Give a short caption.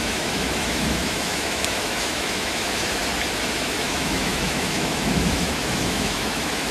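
Steady rushing hiss of aquarium water.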